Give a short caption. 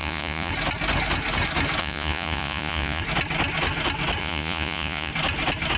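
Small fishing boat's engine idling at sea, running steadily with an even, rapid pulsing beat.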